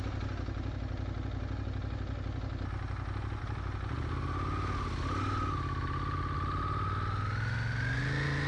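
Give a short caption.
Ducati Monster 821's L-twin engine with an Akrapovič exhaust running under way.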